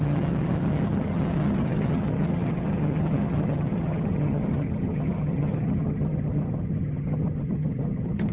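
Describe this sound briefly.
Onboard sound of a Reynard single-seater racing car: its engine is running loud, with rushing wind.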